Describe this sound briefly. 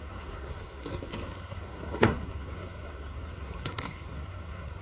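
Papdi frying in hot oil in a metal kadai, stirred with a wire-mesh skimmer.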